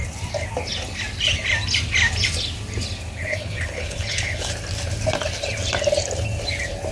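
A flock of ducklings peeping faintly, many short high chirps overlapping. Two sharp clicks come near the end.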